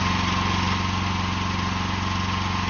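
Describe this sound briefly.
Small petrol engine of a portable fire pump running steadily.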